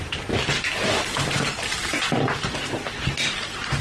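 A pair of slide sandals and their packaging being handled over an open cardboard box: irregular rustling and light knocks, with one sharp click a little past three seconds in.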